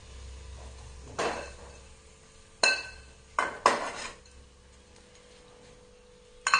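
Metal spoon knocking and scraping against a frying pan of crisp-fried bitter gourd pieces: a few separate clinks, then a quick clatter near the end.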